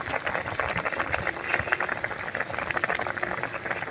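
Climbing perch (koi) fish curry boiling in a metal karahi: the thick, oily gravy bubbles hard, giving a dense, steady crackle of small pops.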